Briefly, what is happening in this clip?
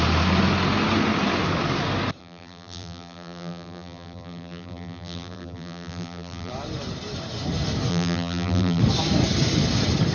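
Street sound at crowded bus stops: large diesel buses running.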